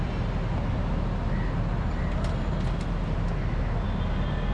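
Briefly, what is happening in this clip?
Steady low street-traffic rumble, with a few light knife taps on a wooden cutting board as green chillies and cucumber are chopped.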